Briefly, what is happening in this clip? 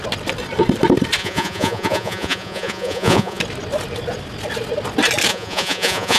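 Irregular knocks, thuds and scrapes of hand digging and of a wooden post being handled beside paving slabs, with sharp knocks a few times.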